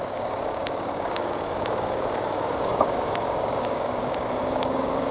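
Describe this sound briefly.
Motorcycle engine running steadily under way, its pitch drifting a little, over wind and road noise.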